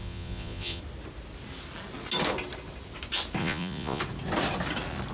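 Handling noises on a zero-turn mower: a sharp click about half a second in and a louder clack a second and a half later, then a few knocks and rustling as someone settles onto the mower's seat. No engine runs.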